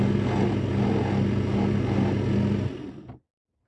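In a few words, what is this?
lathe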